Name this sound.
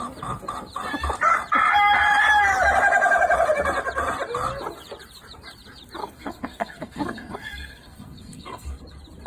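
chicken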